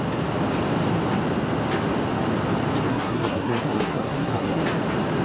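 Project 207M minesweeper underway at speed: a steady, loud rumble of the ship's machinery and the wake churning at the stern, with a few sharp clicks.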